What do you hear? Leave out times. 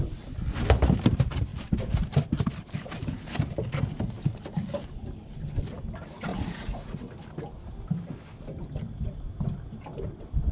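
Wind buffeting the microphone and water slapping around a small boat, with scattered irregular knocks and thumps on the deck.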